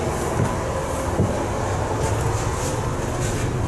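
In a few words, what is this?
footsteps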